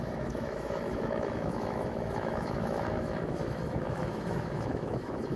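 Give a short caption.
Military transport helicopter flying past low, its rotor blades beating steadily over the engine noise.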